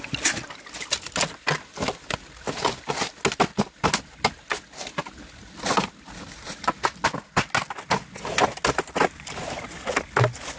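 A blade chopping on wood: a long run of irregular sharp chops, a few a second, with brief pauses.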